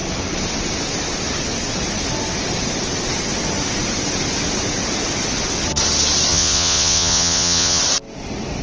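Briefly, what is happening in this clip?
Steady rushing of a fast mountain river.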